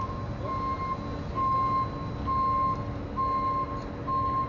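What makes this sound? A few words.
reversing alarm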